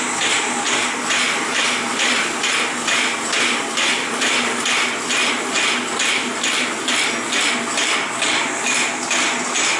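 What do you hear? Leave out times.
Automatic barbed wire making machine running.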